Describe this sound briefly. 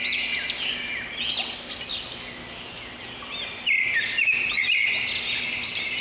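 Many small birds chirping and twittering together in quick, overlapping high calls.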